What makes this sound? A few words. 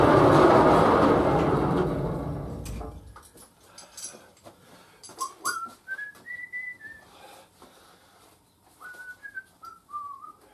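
whistling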